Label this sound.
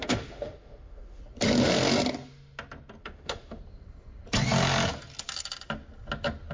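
power screwdriver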